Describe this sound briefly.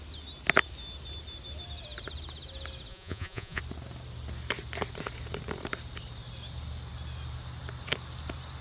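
Insects chirring steadily in a summer meadow, a faint high continuous buzz.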